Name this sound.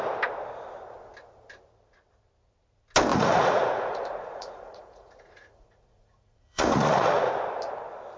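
pistol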